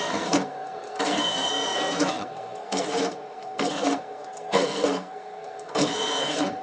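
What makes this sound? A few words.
microfilm scanner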